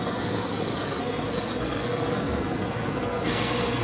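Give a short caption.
HEM 1200A automatic horizontal band saw running, its blade cutting steadily through round metal bar stock with an even mechanical hum.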